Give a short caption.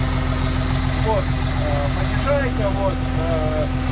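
Loud, steady idle of a Jinma 264 tractor's three-cylinder engine, heard from inside the cab.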